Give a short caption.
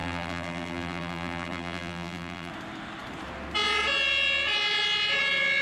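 Fire-service swap-body truck (WLF) driving off with its engine running.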